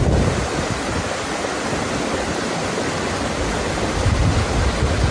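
Steady rushing hiss of a small mountain stream tumbling between boulders. Low gusts of wind buffet the microphone near the start and again from about three and a half seconds in.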